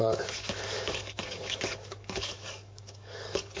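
Insulated hookup wire being handled and moved across a desk: light rustling with scattered soft ticks, over a steady low hum.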